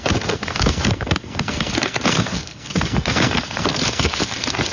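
Loud rubbing, crackling and knocking on a phone's microphone as the phone is handled and moved around.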